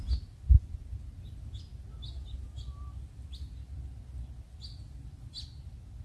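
Small birds chirping: short, high calls every second or so over a low rumble. A single thump about a second in.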